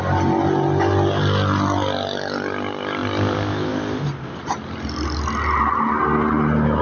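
Motorcycle engine running close by, its pitch shifting a few times.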